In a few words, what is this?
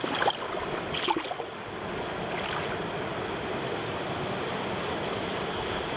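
sea waves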